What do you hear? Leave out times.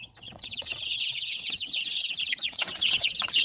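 A crowded brood of young chicks peeping all together.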